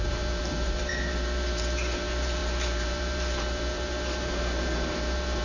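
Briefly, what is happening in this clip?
Steady electrical mains hum.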